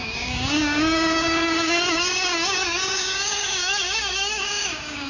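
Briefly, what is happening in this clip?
Small nitro (glow-fuel) engine of a radio-controlled F1 racing boat running at speed.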